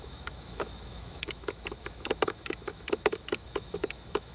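Ratcheting strap lever on a clip-on towing mirror being worked to cinch the strap tight: a run of quick, sharp clicks, a few at first and then several a second through the second half.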